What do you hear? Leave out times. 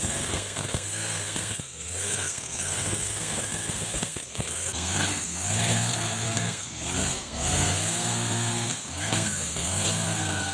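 Echo RM435 40cc two-stroke brush cutter running with a nylon line trimmer head.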